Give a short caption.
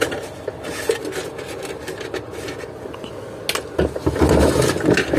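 Plastic parts of a canister vacuum cleaner's housing being handled and shifted: scattered light clicks and scrapes.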